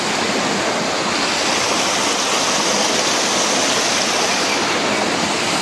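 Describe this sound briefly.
Shallow creek rushing steadily over rocks.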